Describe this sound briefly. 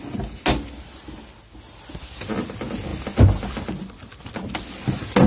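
Knocks and clunks of hinged worktop covers being lifted and folded back off a motorhome's gas hob and sink.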